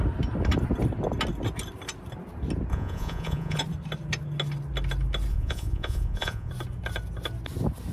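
Ratchet wrench clicking in short irregular runs while the oil filter housing cap on a BMW E34's inline-six is tightened down. A low steady drone sits under the clicks through the middle.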